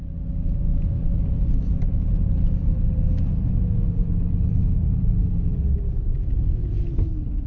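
Steady low rumble of a vehicle's engine and tyres as it creeps slowly across a grass lawn, heard from inside the cab, with a faint engine hum that sinks in pitch as the vehicle slows toward the end.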